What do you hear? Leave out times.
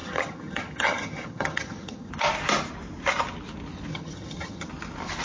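Unboxing handling noises: a wireless charging car-mount head and its packaging being pulled out and turned over by hand, giving about ten irregular clicks, taps and rustles.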